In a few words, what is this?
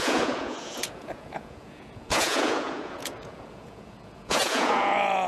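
revolver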